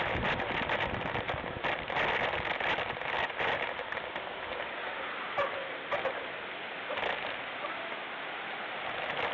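Continuous rattling and rumbling of a mountain bike riding over a rough dirt trail, heard through a camera mounted on the bike, with a few sharp knocks near the middle.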